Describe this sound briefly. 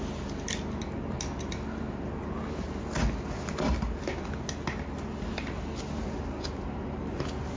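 Utility knife blade scraping and slicing through packing tape on a cardboard box, with scattered sharp clicks and knocks.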